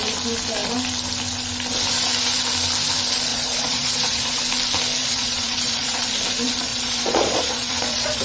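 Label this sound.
frying food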